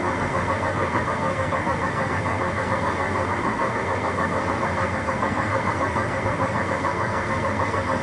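A steady, quiet mechanical hum with a slight regular pulse, like a motor or pump running.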